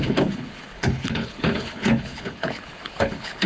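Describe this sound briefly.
River water rushing.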